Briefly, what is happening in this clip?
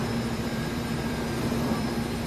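Machinery running steadily and loudly.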